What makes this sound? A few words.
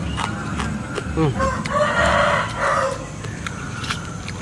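rooster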